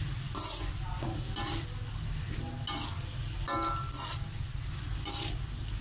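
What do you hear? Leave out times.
Spatula scraping and knocking against a wok as a vegetable stir-fry is tossed, with a steady sizzle underneath.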